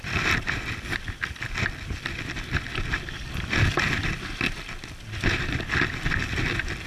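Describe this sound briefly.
Dog scooter rolling over a rough, muddy dirt track: its tyres running on the ground and the frame rattling and knocking over bumps, many times throughout, with wind noise on the microphone.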